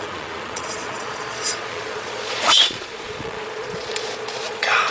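Golf driver striking a teed ball once, a single sharp pop about two and a half seconds in, followed near the end by a short rustle.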